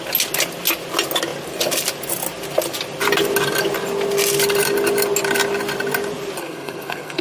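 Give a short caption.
Looping background track of clock-like ticking.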